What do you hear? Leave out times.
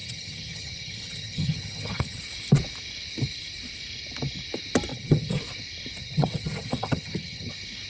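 Crickets chirring steadily, with scattered knocks and clinks as glass canning jars of tomatoes are handled and set into a large pot of hot water for canning.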